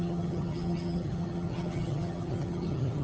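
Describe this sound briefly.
Steady low outdoor rumble with a constant low hum underneath, and a few brief, faint high chirps from small birds now and then.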